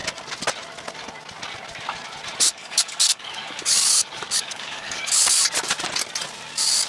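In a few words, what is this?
drill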